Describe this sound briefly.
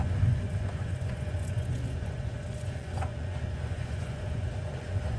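Steady low rumble of a gas stove burner under a pancake cooking in a ceramic pan.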